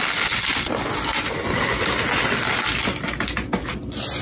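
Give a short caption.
Potting-mix bags crinkling and decomposed granite grit poured and scooped into a plastic planter, with scattered rustles and clicks.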